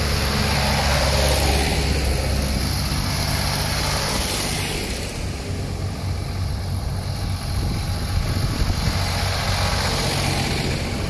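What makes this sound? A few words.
tractor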